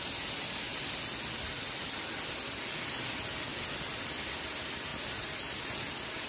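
Electric angle grinder running under load, its cutting disc grinding a 2-inch hole through the ceramic of a squat toilet pan, a steady unbroken grinding noise.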